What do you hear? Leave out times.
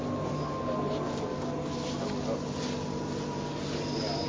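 Steady hum and running rumble inside a moving electric suburban train carriage.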